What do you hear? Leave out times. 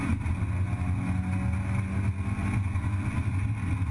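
Race car engine heard from inside its own cabin, running hard at high revs for long stretches.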